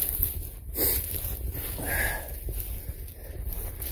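Footsteps and rustling of brush as a person walks down a forest trail through undergrowth, over a steady low rumble on the microphone, with a brief louder rustle about a second in.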